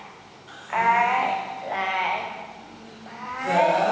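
Speech only: a child reading a story aloud haltingly, in short unclear phrases with pauses.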